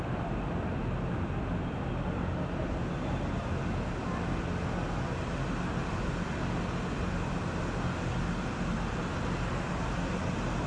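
Steady, loud rumbling noise of a crowd of people queuing in a hall, with indistinct voices mixed in.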